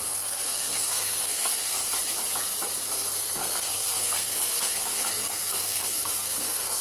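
Ground onion paste sizzling steadily as it fries in butter and oil in a stainless steel pan, stirred with a silicone spatula that adds small scattered ticks and scrapes. The onion is being fried until it starts to colour, before any spices go in.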